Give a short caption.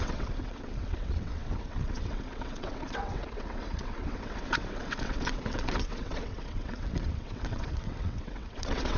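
Mountain bike being ridden along a dirt trail: tyres rolling and the bike rattling, with sharp clicks and knocks scattered throughout, over a steady rumble of wind on the action camera's microphone.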